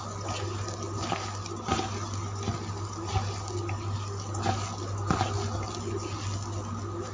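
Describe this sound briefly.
A hand kneading and mixing a moist mash of boiled chana dal with brown sugar and grated coconut in a stainless steel bowl: soft, irregular wet squishing and scraping, with a few light taps against the bowl.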